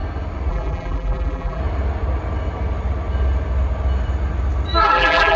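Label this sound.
train horn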